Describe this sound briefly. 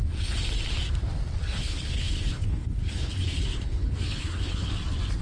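Spinning reel being cranked to retrieve a hooked crappie.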